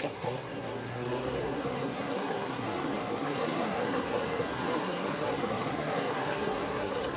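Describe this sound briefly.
MG Midget's four-cylinder engine being started: a quick run of clicks and knocks from the starter.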